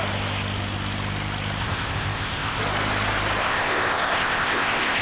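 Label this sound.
waves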